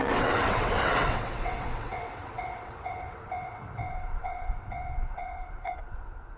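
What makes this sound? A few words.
railway crossing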